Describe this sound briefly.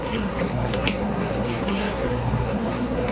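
A person chewing fried fast food close to the microphone, with small wet mouth clicks, over a steady low hum.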